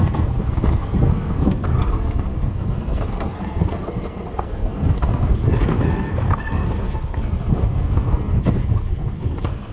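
Mountain bike riding over rough trail ground: wind buffeting the microphone, the tyres rumbling and the bike rattling and knocking over the bumps, with a few short high squeaks around five and a half and six and a half seconds in.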